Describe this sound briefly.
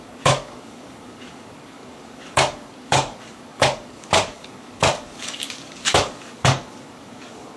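A rubber mallet repeatedly striking wet acrylic paint on a canvas panel laid flat on a table.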